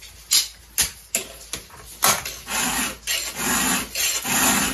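Round 3/16-inch Husqvarna file being pushed through the cutters of a small top-handle chainsaw's chain clamped in a vise. A few sharp clicks come in the first two seconds, then rasping file strokes about every two-thirds of a second.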